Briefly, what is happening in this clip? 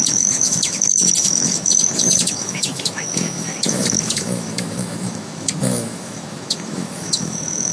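Hummingbirds at a feeder: a high, metallic wing trill that swells and fades as birds come and go, typical of male broad-tailed hummingbirds, with bursts of sharp chips.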